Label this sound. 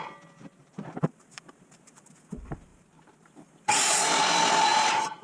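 miter saw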